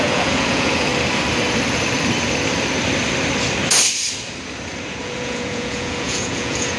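A passenger train's coaches rolling past at low speed: a steady running rumble with a faint whine. About halfway through comes a sudden, very short sharp noise, the loudest moment; after it the sound is quieter for a while, and near the end come a few light clicks of wheels over the rail joints.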